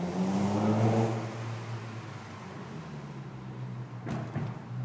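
Car engine heard from inside the cabin, revving up under hard acceleration in the first second or so, then easing to a steadier, lower drone. A single sharp knock about four seconds in, and the engine pulls harder again near the end.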